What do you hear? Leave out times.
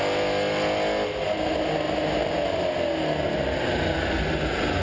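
Supercharged 4.6-litre V8 of a 2005 Roush Mustang with a Whipple twin-screw supercharger, making a loud chassis-dyno pull.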